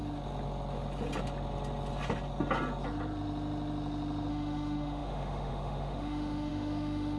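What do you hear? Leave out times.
Avant 650i compact loader's diesel engine running steadily under hydraulic load while its backhoe attachment digs soil, with a steady hum that drops out and returns several times as the controls are worked.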